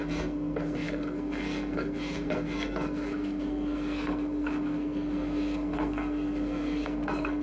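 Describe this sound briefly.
Small Japanese hand plane and spokeshave shaving the curved wooden edge of a chair back in quick, repeated short strokes, each a brief dry scrape.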